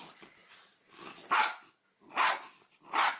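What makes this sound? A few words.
dog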